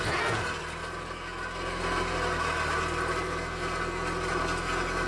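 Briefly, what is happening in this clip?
Mahindra eMax compact tractor's diesel engine running steadily.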